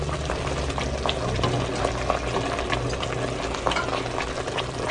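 Thick tomato-onion masala bubbling in a karahi over the flame, with scattered small pops and spits.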